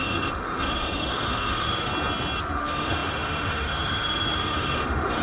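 Yamaha R15 V3's 155 cc single-cylinder engine running at high revs in fifth gear at around 110 km/h, a steady high whine, with wind rushing over the microphone.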